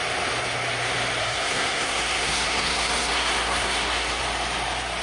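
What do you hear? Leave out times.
CNC-converted X2D mini milling machine running steadily, its spindle motor driving an end mill through a wooden board while the axis servos move the table, with a low hum that comes and goes.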